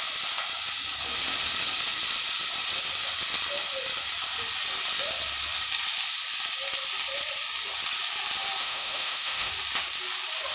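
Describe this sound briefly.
Chopped vegetables (red cabbage, carrots, green peppers) frying in oil in an aluminium pot, with a steady, loud sizzle and occasional scrapes of a spoon stirring against the pot.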